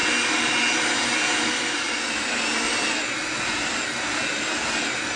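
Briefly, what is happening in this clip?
Electric hand mixer running steadily in a glass bowl, its beaters working butter-sugar mixture into flour to make cookie dough.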